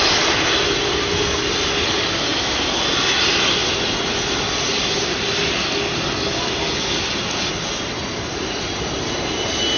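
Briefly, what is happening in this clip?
A nearby airliner's jet engines running steadily at low power.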